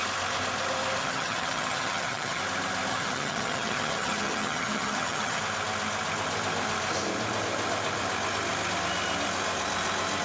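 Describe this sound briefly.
Recovery truck's engine idling steadily while its hydraulic HIAB crane lifts a car.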